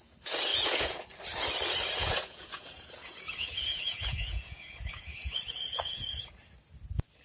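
Rustling through dry grass, loudest for about two seconds near the start, over a steady high-pitched insect chorus; everything cuts off abruptly about seven seconds in.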